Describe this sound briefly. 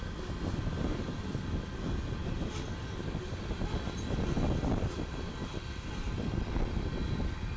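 Loaded coal hopper cars of a freight train rolling past: a loud, steady rumble of steel wheels on the rails with rapid clicking and clacking.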